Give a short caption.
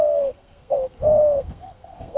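Spotted dove cooing over and over, in runs of short coo notes with a few short pauses.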